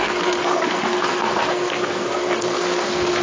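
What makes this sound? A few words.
dog splashing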